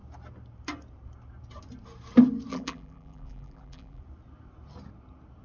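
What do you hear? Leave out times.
Split firewood logs knocking against the steel firebox of a stainless-steel wood stove as it is stoked full.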